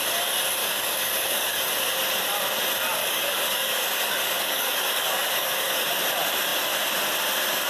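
Electric scallop cutting machine running steadily while cloth is fed through its cutting head: a constant motor whir with a faint steady hum in it.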